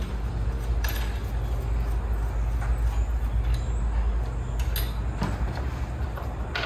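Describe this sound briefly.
Ratchet wrench clicking and metal clinking in short spells as bolts are run in and tightened, fastening a van passenger seat onto a swivel base, over a steady low hum.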